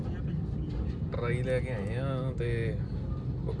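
Steady low road-and-engine rumble inside the cabin of a moving Suzuki Swift, with a voice talking over it in the middle.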